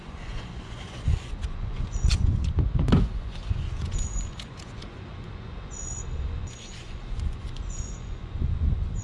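Blue painter's tape being pulled off the roll and pressed onto a van's sheet-metal roof, with sharp crackles about two to three seconds in, over an uneven low rumble. Short high chirps repeat about once a second from around the middle.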